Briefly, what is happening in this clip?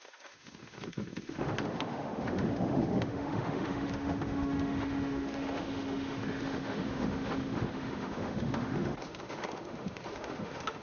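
Heavy rain pouring down.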